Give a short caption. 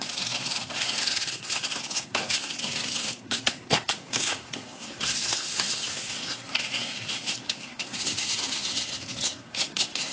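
Coarse sandpaper rubbed by hand along a hickory hatchet handle, scratching off the factory coating down to bare wood.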